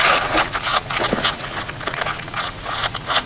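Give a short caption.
Rustling and crinkling of nest bedding and fur as a hand strokes a litter of young animals and they shift about, in irregular bursts with small clicks, over a faint steady low hum.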